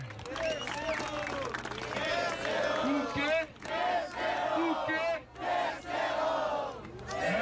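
A crowd shouting and cheering, many voices yelling at once, with brief lulls about three and a half and five and a half seconds in.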